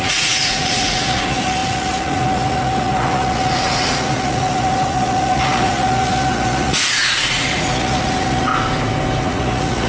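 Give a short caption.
Foundry molding-line machinery running with a steady hum and a constant whine, broken by several short hisses.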